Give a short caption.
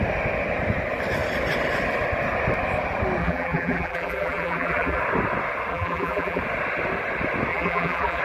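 Twin-engine jet airliners taxiing, their engines running at low power in a steady roar over an uneven low rumble.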